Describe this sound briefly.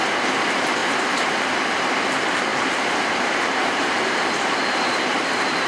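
Steady rain falling: an even, constant hiss with faint, scattered drop ticks.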